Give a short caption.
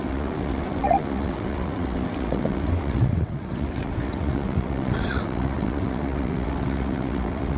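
Heavy diesel engine running steadily with a low hum, the crane's engine as it holds a rising pull on the bridge girder during a load test.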